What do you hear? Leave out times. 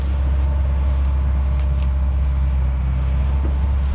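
Kobelco SK210 excavator's diesel engine running steadily under load as the machine works.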